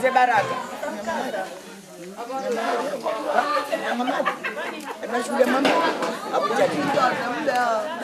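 Several people talking at once in overlapping chatter, with a woman's voice among them.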